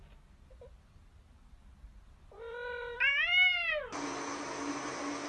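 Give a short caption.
A cat meows faintly a few times.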